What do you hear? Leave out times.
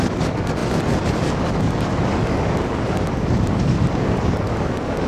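Union Pacific 844, a 4-8-4 steam locomotive, running at speed with its train, heard as a steady rumble under heavy wind noise on the microphone.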